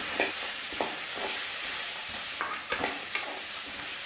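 Shallots, coconut pieces and garlic sizzling in hot oil in a metal kadai while a slotted metal spatula stirs them, with a scrape or knock of the spatula against the pan every half second to second.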